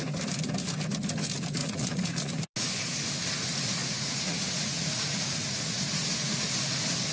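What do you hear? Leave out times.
Heavy hailstorm: a loud, steady roar of hail and wind.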